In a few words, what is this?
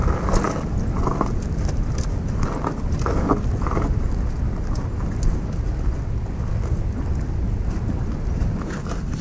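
motorcycle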